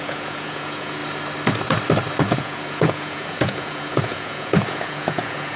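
Typing on a computer keyboard: about ten irregular keystrokes, starting a little under one and a half seconds in and lasting some four seconds, as a short command is entered.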